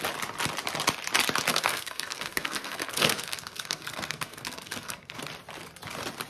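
Plastic snack bag crinkling and crackling as it is handled, pulled open at the top and a hand reaches in for a pretzel. The crackle is loudest in the first half and thins out toward the end.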